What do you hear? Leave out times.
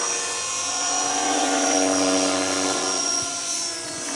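Radio-controlled model helicopter flying, its motor and rotor whine shifting in pitch as it manoeuvres.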